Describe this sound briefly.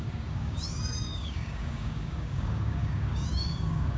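Young kittens mewing.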